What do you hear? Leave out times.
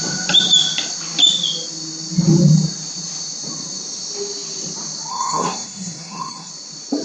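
Whiteboard marker squeaking faintly on the board in short strokes as zigzag lines are drawn.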